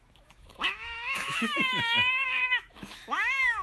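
Domestic cat yowling twice: a long call of about two seconds with a wavering pitch, then a shorter call that rises and falls.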